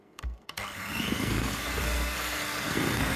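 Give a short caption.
A few light knocks and clicks.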